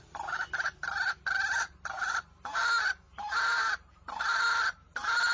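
Recorded calls of a white-breasted waterhen (ruak-ruak), used as a hunting lure: a run of repeated call notes, short and quick at first, then longer and louder. The recording cuts off suddenly near the end.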